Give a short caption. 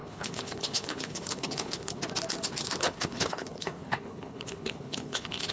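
A chef's knife cutting through the crisp, oven-baked pastry-sheet crust of a mutabbaq in a metal baking pan. It gives dry, quick crackling and crunching in several runs, with short pauses between the cuts.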